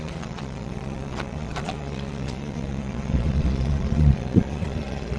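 A vehicle engine idling steadily as a low, even hum, with a few light clicks and knocks over it.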